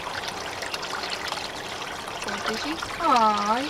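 Water from a garden pond's waterfall spillway pouring steadily onto the pond surface with a constant splashing trickle. Near the end a person's drawn-out vocal exclamation rises over it.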